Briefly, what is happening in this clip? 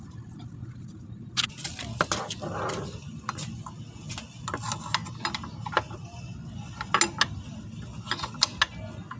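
Steel hand tools (wrenches, a long bar and a clutch holding tool) clinking and clanking against each other and against a Honda Vario 125 scooter's CVT clutch nut and housing, in many short sharp knocks.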